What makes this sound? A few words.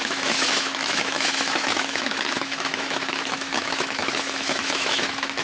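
frying pan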